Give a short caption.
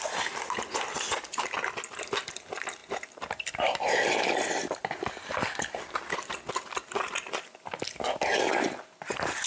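Close-miked slurping and chewing of spicy cup ramen with rice mixed into the soup, eaten by the spoonful.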